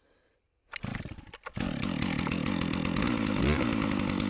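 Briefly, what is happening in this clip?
Stihl MS660 two-stroke chainsaw being pull-started from cold.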